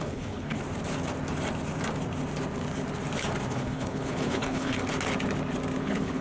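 Paper banknotes counted by hand: a series of soft flicks and rustles, with one sharper snap about three seconds in, over a steady low hum.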